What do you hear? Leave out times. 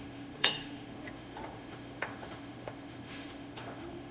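A utensil stirring a marinade sauce in a bowl.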